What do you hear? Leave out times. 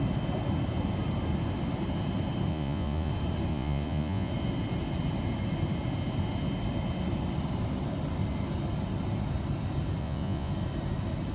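Floatplane engine and propeller droning steadily, heard from inside the cabin.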